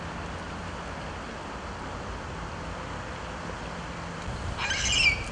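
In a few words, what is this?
outdoor ambience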